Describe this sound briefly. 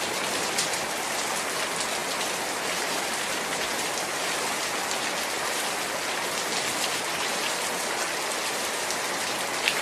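Steady rain falling.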